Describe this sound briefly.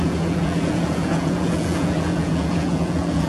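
A boat engine drones steadily with a constant low hum, over a wash of water and wind noise.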